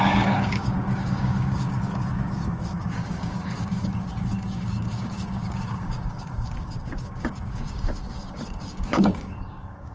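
International 4900 truck's diesel engine being cranked over by its newly fitted starter, with a steady hum that is loudest at first and fades gradually over several seconds. A sharp click near the end.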